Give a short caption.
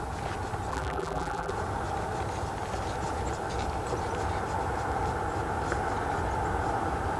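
Road ambience with indistinct voices and a car driving past.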